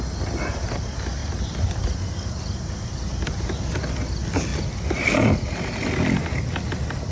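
Baitcasting reel's star drag being adjusted, faint clicks over a low steady background of wind and river. About five and a half seconds in comes one short, louder, low, muffled sound.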